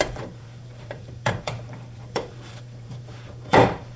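Steel junction box cover being fitted onto a metal electrical box by gloved hands: a few faint scattered clicks and taps, then one sharper click near the end as the cover seats.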